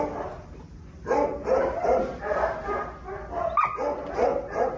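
Young pit bull-type dogs barking in rough play: short barks about three a second after a brief lull, with one sharp high yip near the end.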